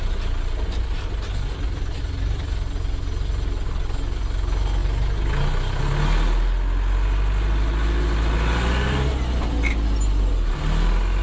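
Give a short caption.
Zetor 7211's 3.6-litre four-cylinder diesel engine running steadily under way, heard from inside the tractor cab.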